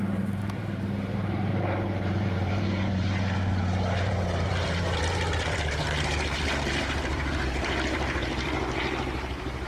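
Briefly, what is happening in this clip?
Grumman TBM Avenger's Wright R-2600 two-row radial engine and propeller in a low flyby.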